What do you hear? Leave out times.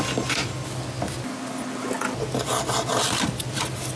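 Paper being handled and folded on a cutting mat, with soft rustling and scattered small clicks and taps of a plastic ruler and a metal tool against the paper and mat.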